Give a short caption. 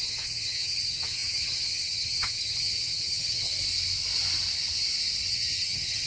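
Steady, high-pitched drone of an insect chorus, with a couple of faint clicks.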